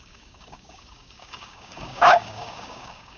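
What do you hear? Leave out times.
Garden hose water pouring and splashing into a plastic kiddie pool as a dog stands in it snapping at the stream.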